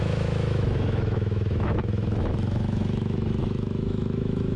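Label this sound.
car engine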